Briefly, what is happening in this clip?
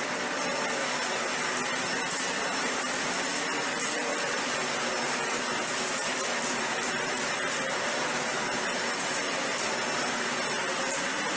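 Dyson Ball Animal 3 upright vacuum running steadily as it is pushed back and forth over deep pile shag carpet, picking up rice, with its suction control set for deep pile.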